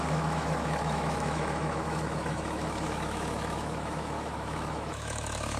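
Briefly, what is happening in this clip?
Swaraj 855 FE tractor's three-cylinder diesel engine running steadily while it works a rotavator through the soil.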